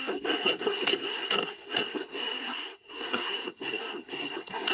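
Two upside-down porcelain bowls slid and shuffled across a wooden tabletop, scraping with many sharp knocks and clinks, and a short pause about three seconds in.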